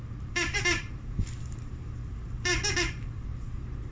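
Squeaker in a plush dog toy squeezed twice, about two seconds apart, each squeeze giving a short burst of two or three high squeaks.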